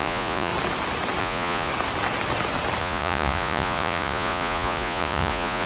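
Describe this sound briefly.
Heavy rain falling steadily on paved ground and floodwater, an even hiss.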